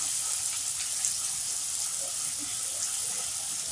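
Finely chopped onions sizzling in hot oil in a kadai: a steady, high hiss with a few faint crackles as the onions are fried to soften.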